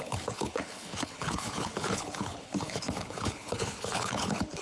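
Cardboard shipping box being torn open by hand: a run of irregular rips, crackles and scrapes.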